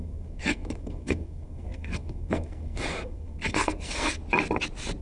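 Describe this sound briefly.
Hand carving chisel cutting into a wooden panel: a run of short, crisp, irregularly spaced cuts, with a few longer scraping strokes.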